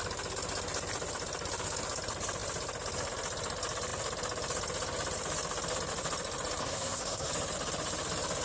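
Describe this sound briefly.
Mahindra 275 TU XP Plus tractor's three-cylinder diesel engine running steadily under load with a rapid, even clatter while pulling a cultivator.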